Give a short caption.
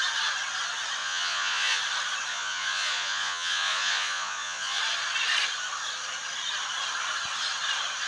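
A flock of parrots and macaws calling over one another, a dense, unbroken chatter of screeches and squawks, with a thin steady high whine underneath.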